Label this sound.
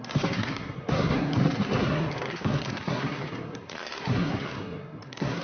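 firework cake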